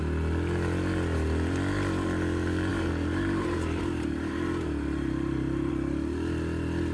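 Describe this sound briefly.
Dirt bike engine running at fairly low, steady revs, with brief rises and dips in pitch as the throttle is worked.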